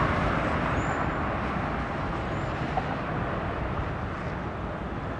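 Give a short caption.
Jet engines of a Boeing 717 (rear-mounted Rolls-Royce BR715 turbofans) on its takeoff roll.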